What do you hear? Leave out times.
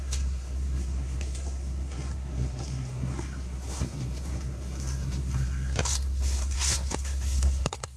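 Footsteps walking around a car, with scattered clicks and rustles from handling, over a steady low hum.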